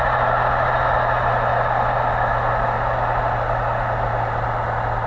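LMS Royal Scot class steam locomotive 46100 and its train running at speed, heard from a distance as a steady rush with no separate exhaust beats. The sound slowly fades as the train draws away.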